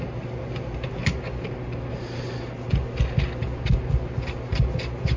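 Light clicks and knocks of a sight pusher tool being handled and adjusted on a pistol slide: one click about a second in, then a run of small knocks and clicks over the last few seconds.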